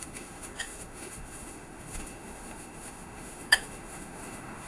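Metal potato masher working boiled potatoes in a bowl: faint mashing with a few light clinks of metal against the bowl, the sharpest about three and a half seconds in.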